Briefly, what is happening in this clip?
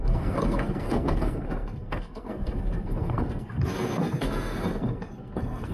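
A sailboat's sheet being hauled in hand over hand during a tack, with irregular clicking from the winch and rope, over rushing wind and water.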